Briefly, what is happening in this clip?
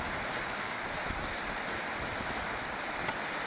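White-water river rapids rushing and churning in a steady loud wash of water noise.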